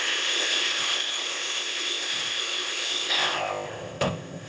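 Bajaj Majesty HM01 electric hand mixer running steadily with a whine as its beaters cream chilled butter. It is switched off a little over three seconds in, the whine falling as the motor winds down, followed by a sharp knock near the end.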